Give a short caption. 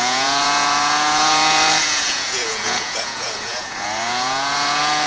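Small petrol engine of a power cutting tool used to cut back greenery, revved in short bursts, climbing in pitch and dropping back.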